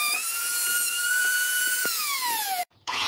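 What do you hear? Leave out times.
Plunge router in a planing sled whining at high pitch, the tone dipping and recovering as the bit takes load across the board.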